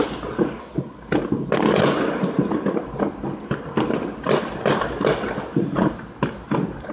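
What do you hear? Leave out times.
Fireworks and firecrackers going off all around, heard from inside a car: a long, irregular run of pops and bangs, with a few louder bangs among them.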